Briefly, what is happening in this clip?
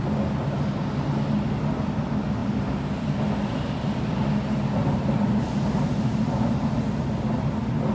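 Running noise of a Toei Oedo Line linear-motor subway train heard from inside the car.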